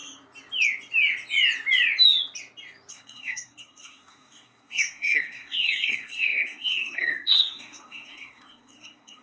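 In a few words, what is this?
songbird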